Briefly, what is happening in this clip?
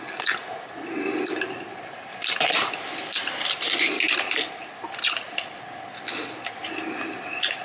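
A person chewing a Starburst Swirlers chewy candy stick with the mouth close to the microphone.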